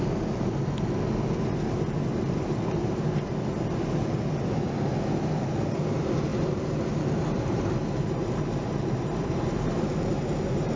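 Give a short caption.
Steady cabin noise inside a Boeing 787-9 airliner.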